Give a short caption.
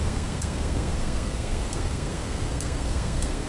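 Computer mouse clicking, about a dozen sharp, irregularly spaced clicks, over a faint low hum.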